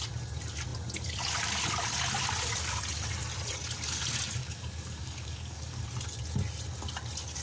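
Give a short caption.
Tap water running into a steel pot in a stainless steel sink while hands rub and rinse soaked dried sea cucumbers, with splashing and drips.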